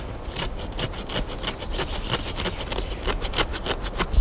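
Knife blade shaving thin curls off a stick of wood, a quick run of short scraping strokes, about two or three a second, as kindling is carved to start a fire.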